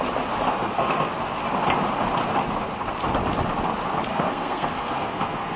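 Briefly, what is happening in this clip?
Heavy rain pouring down onto a wet street.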